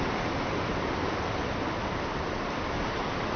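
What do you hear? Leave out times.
Ocean surf churning and washing through a narrow rocky inlet, waves breaking against the rock ledges.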